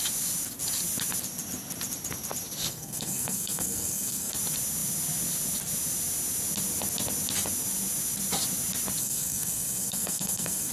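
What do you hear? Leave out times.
Short, sharp clicks of a thumb pressing the keypad and navigation buttons of a Samsung Galaxy Golden flip phone, coming in scattered clusters over a steady hiss.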